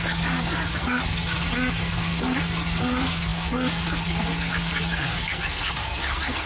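Mallard ducks quacking: a run of about five short, low quacks roughly two-thirds of a second apart, over water trickling.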